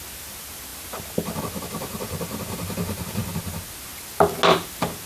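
Wax crayons clicking against each other and the tabletop as one is picked out of the pile, with two sharp clicks near the end.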